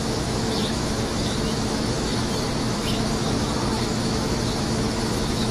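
Steady background hiss with a low hum, and a few faint light clicks from a small metal keychain switchblade pen being handled.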